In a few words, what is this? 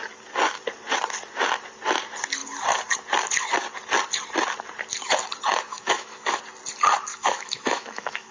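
ice chewing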